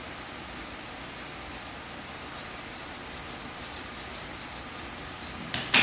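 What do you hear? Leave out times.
Grooming shears snipping through a dog's coat.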